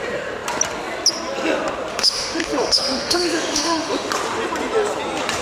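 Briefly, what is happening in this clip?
Badminton hall sounds: many short, sharp racket-on-shuttlecock hits and brief high squeaks of court shoes on the sports floor, ringing in a large hall, with voices in the background.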